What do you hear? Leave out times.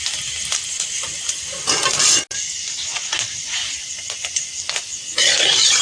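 Panch phoron seeds frying in hot mustard oil in a metal kadai: a steady sizzle with many scattered crackling pops, stirred with a metal spatula.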